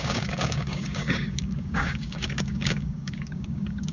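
Clear plastic bag crinkling and rustling as it is picked up and handled, with scattered clicks and knocks, over a steady low hum.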